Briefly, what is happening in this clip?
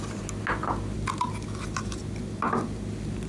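Hands handling and opening small plastic containers and a bottle of glitter.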